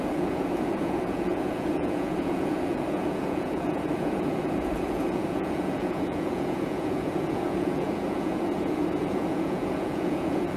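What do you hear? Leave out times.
Steady cabin noise of a Boeing 737-800 taxiing, heard from a seat beside the wing: its CFM56-7B turbofans running at low taxi power over the even rumble of the airframe rolling on the taxiway. The sound holds at one level throughout.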